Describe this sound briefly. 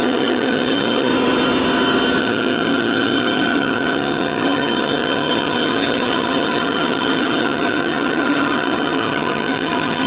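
O scale model freight train rolling past, a steady, even running sound of its metal wheels on the track.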